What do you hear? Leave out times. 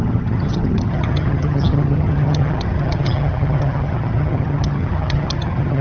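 A steady low rumble, typical of distant road traffic or wind on the microphone.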